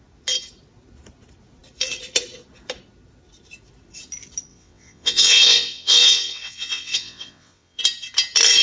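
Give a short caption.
Metal clinks and clatter of a chainsaw muffler and its bolts being handled and fitted.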